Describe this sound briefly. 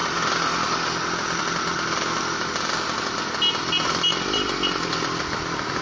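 Yamaha RXS100's small two-stroke single-cylinder engine running steadily at low road speed.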